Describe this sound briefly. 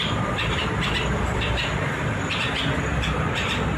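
Small birds chirping in garden foliage: many short, sharp calls in quick succession, over a steady low rumble.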